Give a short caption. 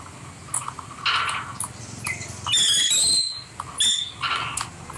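Rosy-faced (peach-faced) lovebirds chirping and squawking.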